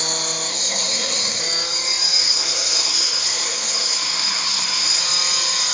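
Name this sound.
RC helicopter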